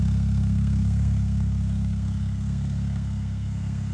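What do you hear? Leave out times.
Ford Fiesta ST Mk6's 2.0-litre four-cylinder idling steadily on a cold start, through its newly fitted catalytic converter and exhaust mid-section.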